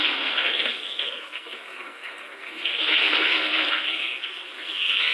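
Hot oil sizzling as marinated, gram-flour-coated chicken pieces deep-fry in a karahi, the hiss swelling louder three times.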